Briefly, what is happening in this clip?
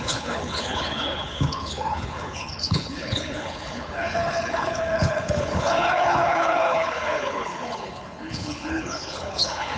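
Indoor volleyball game in a large, echoing hall.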